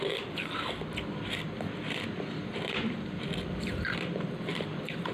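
Close-miked chewing of a hard, crunchy food: irregular crisp crunches and mouth clicks, the loudest about two and a half seconds in.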